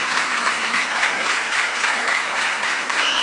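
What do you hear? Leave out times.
Sustained applause from a large seated audience, many hands clapping steadily at an even level.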